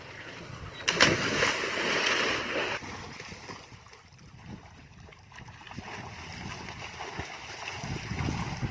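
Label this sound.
splash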